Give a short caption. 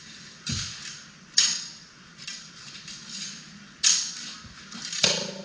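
Steel rapier blades clashing in sparring: a series of sharp metallic clinks.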